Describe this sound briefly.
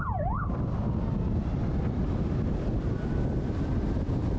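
Police motorcycle siren in a fast yelp over wind rush and engine noise from the moving bike.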